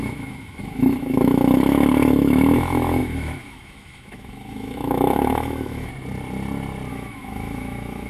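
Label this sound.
ATV engine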